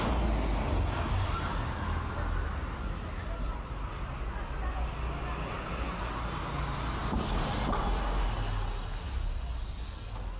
Cl., Bello, Antioquia, Colombia - Ambiente Autopista
Información Geoespacial
(latitud: 6.333717, longitud: -75.558393)
Autopista, Bello. Antioquia
Descripción
Sonido Tónico: Carros pasando
Señal Sonora: Motor arrancando
Micrófono dinámico (celular)
Altura: 1 metro
Duración: 3:01
Luis Miguel Henao
Daniel Zuluaga